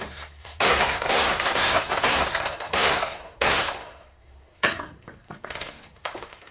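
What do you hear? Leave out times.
Shattered glass and plastic layers of an LCD monitor panel crunching and crackling in about a dozen irregular bursts.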